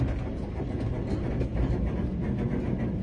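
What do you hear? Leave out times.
Vintage electric tram running, heard from the driver's platform: a steady rumble of wheels on rail with a low motor hum and many small rattles and clicks.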